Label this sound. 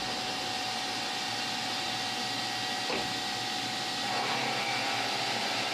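CNC mill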